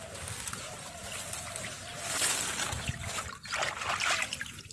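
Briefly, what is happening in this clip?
Shallow muddy water sloshing and splashing in short, irregular spells, with trickling, as a hand gropes through it for fish.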